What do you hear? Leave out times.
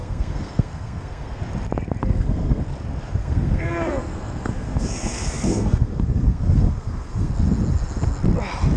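Gusty wind buffeting the microphone.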